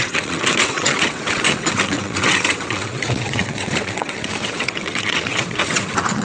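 Small off-road go-kart driving over a dirt track: a steady mechanical running sound, with many small clicks and rattles from the tyres and frame on the rough ground.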